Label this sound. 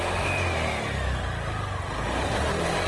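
scooter engine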